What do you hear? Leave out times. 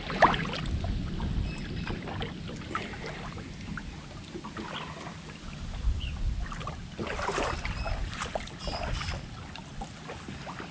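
Wind rumbling on the microphone outdoors.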